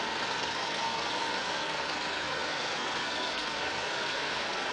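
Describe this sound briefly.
Steady, even machine drone, a hiss-like noise with a faint steady tone in it.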